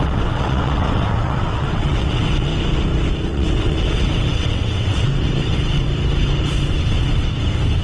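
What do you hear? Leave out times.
Honda VTR1000's V-twin engine running at road speed through a loud exhaust, with steady wind noise on the on-board microphone.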